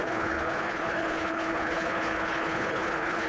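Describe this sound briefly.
A steady machine hum with a constant low tone and its overtone over a light hiss, broken by a couple of faint ticks.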